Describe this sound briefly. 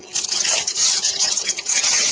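Foil trading-card pack wrapper being torn open and crinkled by hand.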